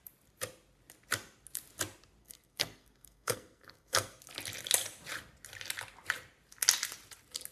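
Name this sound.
slime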